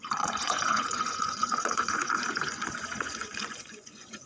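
Milk poured in a steady stream into a glass of rose syrup, splashing and bubbling as the glass fills; the pour dies away about four seconds in.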